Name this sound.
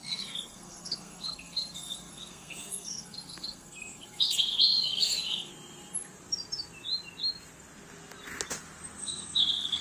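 bird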